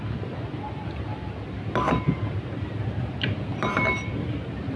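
Mussel shells and dishes clinking while mussels are eaten by hand: a few sharp clinks, each ringing briefly, about two seconds in and again near four seconds.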